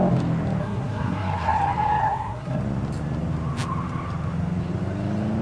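Subaru Impreza WRX STI's turbocharged flat-four engine revving hard, then easing off, with a tyre squeal about one and a half seconds in as the car turns through the cones. The engine revs rise again near the end.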